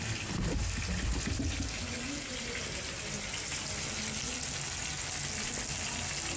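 Flour-coated fish pieces shallow-frying in hot oil in a frying pan: a steady sizzle, with a few light knocks about a half and one and a half seconds in.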